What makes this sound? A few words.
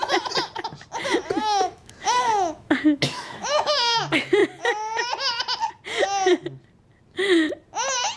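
baby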